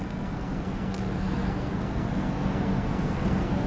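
A steady low hum over a constant low rumble of background noise, with a faint click about a second in.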